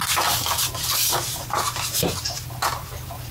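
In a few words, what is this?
scissors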